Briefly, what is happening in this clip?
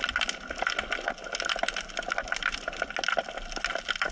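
Underwater crackling: a dense, irregular patter of sharp clicks and snaps.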